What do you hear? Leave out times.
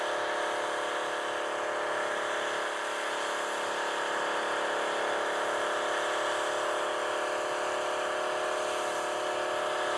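Big four-wheel-drive Massey Ferguson tractors' diesel engines running under heavy load while pulling a 20-bottom moldboard plow, a steady dense drone.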